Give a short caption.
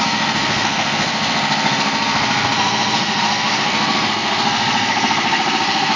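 PowerCraft 5.5 HP belt-driven three-piston air compressor running steadily, its electric motor driving the pump, with a steady whine over the machine's hum.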